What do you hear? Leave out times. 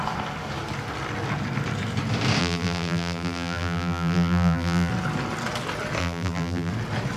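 Small electric motor of a self-driving model bus running along a model layout: a thin steady whine over a low rumble.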